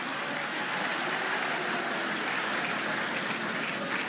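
Large audience laughing and applauding after a joke: a dense, steady wash of clapping with laughter mixed in.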